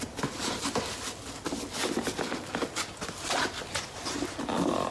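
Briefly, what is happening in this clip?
Handling of a cardboard gift box and its fabric ribbon: rustling, scraping and many small taps and clicks as the ribbon is pulled off and the box is turned in the hands.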